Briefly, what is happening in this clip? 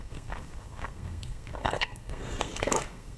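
Close-miked chewing and biting of a soft baked cake, with wet mouth clicks and small crunches throughout.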